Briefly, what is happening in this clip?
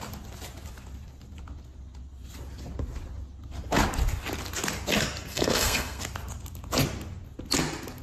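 Glossy slime being squeezed, kneaded and stretched by hand: irregular wet squelches and sharp crackling clicks as trapped air is squeezed through it.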